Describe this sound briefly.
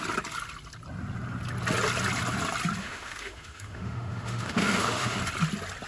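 Rovsun portable washing machine starting its wash cycle.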